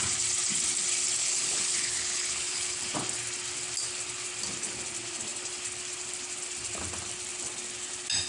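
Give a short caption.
Raw marinated chicken pieces sizzling in hot oil in a wok with sautéed garlic, onion and tomato, as more pieces are added. The sizzle slowly dies down.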